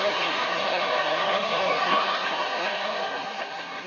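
Freight train of tank and hopper cars rolling away over a grade crossing while the crossing's warning bells ring as a steady set of tones. The bells fade out about three and a half seconds in as the gates lift.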